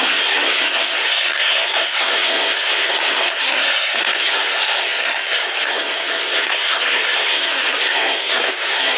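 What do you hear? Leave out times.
Hands crinkling and crushing a crumpled white material, a steady crackle with many small snaps.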